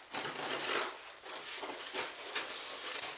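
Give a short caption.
Packing tape on a cardboard shipping box being slit and torn open, in irregular scraping rasps and sharp ticks.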